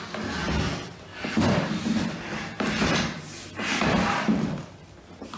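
Knocking and scraping of a flat-pack IKEA Malm drawer's panels as it is handled and turned up on end on a wooden floor: three sharper knocks, each a second or so apart, with rubbing in between.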